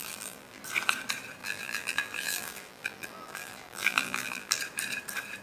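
Small spoon stirring and scraping in a small glass bowl, with irregular ringing clinks against the glass, as honey is mixed into used green tea leaves to make a face scrub.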